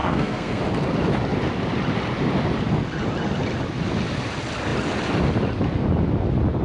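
Small waves washing onto the beach, with wind buffeting the microphone.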